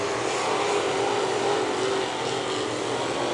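Sportsman late-model dirt race cars' engines running hard around the oval, a steady, slightly wavering engine drone over road-like noise.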